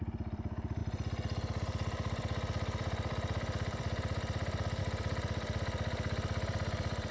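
Yamaha Warrior 350 ATV's single-cylinder four-stroke engine idling hot with a steady, even putter, while its idle speed is being turned down.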